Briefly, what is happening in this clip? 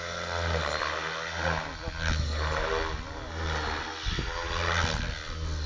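Align T-Rex 550E DFC electric RC helicopter in 3D aerobatic flight: its rotor blades and motor whine and whoosh, with the pitch rising and falling again and again as it manoeuvres.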